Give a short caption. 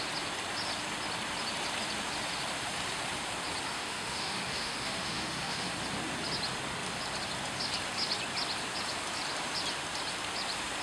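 Steady rushing of water from a small waterfall, with runs of rapid high-pitched ticking chirps coming and going on top.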